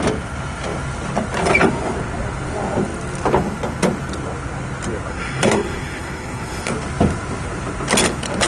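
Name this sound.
lowering device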